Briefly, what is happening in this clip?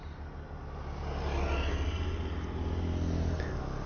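A motor vehicle's engine going past.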